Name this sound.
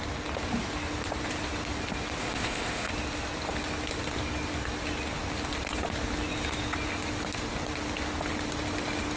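woodland ambience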